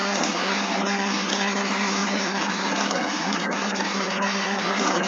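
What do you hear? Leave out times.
Steady electrical hum with an even background hiss, the recording's noise floor, with a few faint clicks scattered through it.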